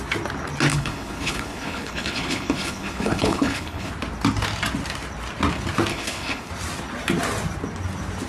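Whippet puppies scrabbling and tumbling in and around a cardboard box: irregular scratches, scuffles and knocks of paws and bodies against the cardboard, with one sharp knock about half a second in.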